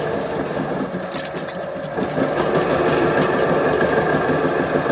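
Motorised potter's wheel running steadily with a machine hum while a mound of wet clay is coned up on it by hand. The hum eases briefly about a second in and picks back up.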